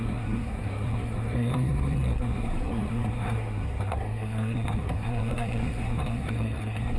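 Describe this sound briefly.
Off-road 4x4 vehicle's engine running at low revs under load.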